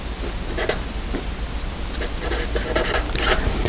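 Marker pen writing a word in a series of short, faint strokes.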